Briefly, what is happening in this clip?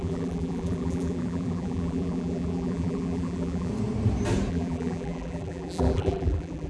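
A motor vehicle's engine running.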